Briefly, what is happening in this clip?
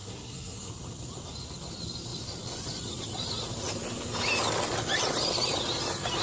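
Steady outdoor insect and cricket noise.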